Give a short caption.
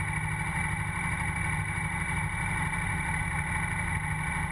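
KTM 990 SMR's V-twin engine running under way, picked up right beside its exhaust silencer together with road and wind noise.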